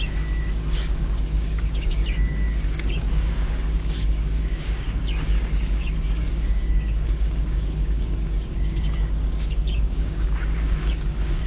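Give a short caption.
Wild birds calling in the bush.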